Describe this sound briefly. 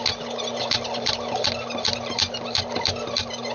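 Clatter of apple pieces and a plastic lid being set into a plastic food tub.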